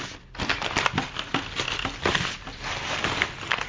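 Thin plastic bag and candy wrappers crinkling and rustling as they are handled.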